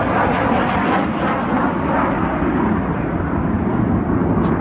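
Formation of military jets passing low overhead, a loud steady jet-engine roar that deepens in pitch as they pass.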